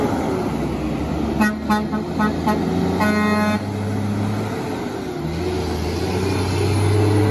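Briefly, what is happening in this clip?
Semi-truck air horns honking as 18-wheelers drive by, over the noise of the passing trucks.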